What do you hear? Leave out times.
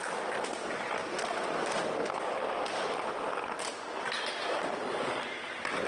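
Skateboard wheels rolling on wooden ramps and a concrete floor, with many sharp clacks and knocks of the board and trucks hitting and landing.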